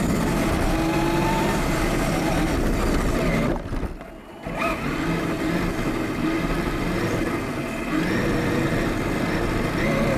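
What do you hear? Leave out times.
Traxxas E-Maxx electric RC monster truck's motor and drivetrain whining up and down in pitch as the throttle is worked, heard from on board the truck.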